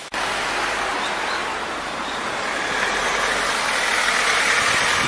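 Vehicle engine and road noise running steadily with some wind on the microphone. The sound cuts in abruptly just after the start.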